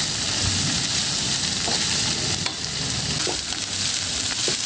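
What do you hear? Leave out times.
Fried rice sizzling in hot oil in a wok as a silicone spatula stirs and scrapes it through, with frequent short scrapes and knocks against the pan.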